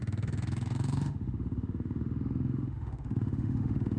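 Motorcycle engine running steadily on the road, its low pulsing beat continuous. In the first second there is a loud hiss that cuts off suddenly.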